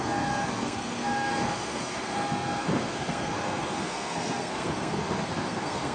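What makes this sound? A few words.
reversing beeper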